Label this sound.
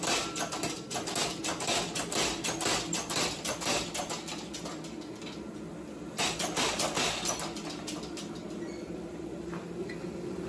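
hammer on anvil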